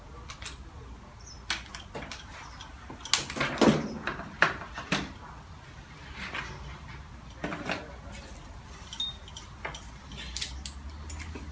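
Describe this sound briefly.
Scattered metallic clicks and clanks of hand tools and parts being handled on a stripped-down engine.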